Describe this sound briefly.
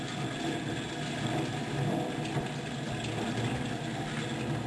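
Mainca CM-41 bowl cutter running, its rotating bowl and knives chopping raw meat: a steady, dense mechanical noise that starts abruptly.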